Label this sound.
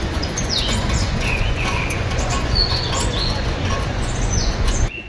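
birds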